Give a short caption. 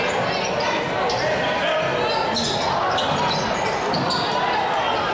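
Basketball game sounds in a large, echoing gym: the ball bouncing on the hardwood floor and a steady chatter of crowd voices.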